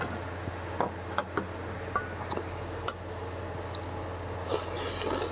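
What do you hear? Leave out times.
Spicy noodle-soup broth slurped in short, separate sips from the rim of a stainless steel pot, about half a dozen times, over a steady low hum.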